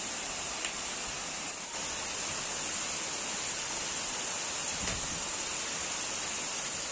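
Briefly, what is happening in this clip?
Heavy rain pouring steadily onto trees and foliage: a dense, even hiss.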